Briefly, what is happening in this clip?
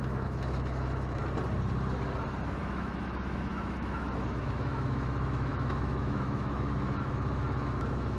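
Renault 656 tractor engine running steadily under load, heard from on board, while it drives a Renault baler through the PTO shaft during baling.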